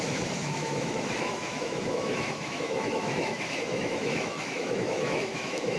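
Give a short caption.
Express passenger train with stainless-steel coaches running through the station without stopping.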